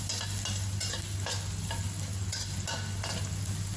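Chopped garlic sizzling as it browns in very hot oil in a stainless-steel wok, stirred with a metal spoon that clinks and scrapes against the pan about two to three times a second. A steady low hum runs underneath.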